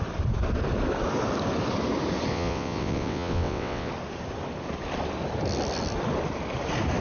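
Small choppy waves splashing and washing through shallow water, with wind gusting against the microphone in low buffets about half a second in and again near the end.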